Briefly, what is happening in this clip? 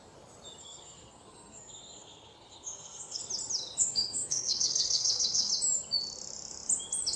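Birds singing in bouts of rapid, high trills. Faint steady background noise fills the pauses between the bouts.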